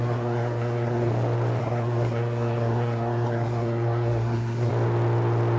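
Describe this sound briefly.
Single-engine light aircraft's piston engine and propeller droning steadily, heard inside the cabin as the plane lands and rolls out on a dirt airstrip.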